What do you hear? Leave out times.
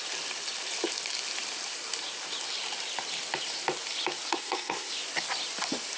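Chopped greens frying in a hot pan, a steady sizzle full of sharp crackles and spoon clicks as they are stirred.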